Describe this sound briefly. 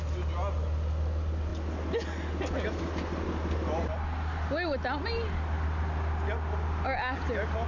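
Infiniti G37 convertible's 3.7-litre V6, fitted with headers, downpipes and an aftermarket exhaust, idling with a steady low drone.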